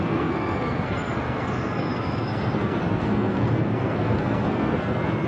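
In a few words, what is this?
roller coaster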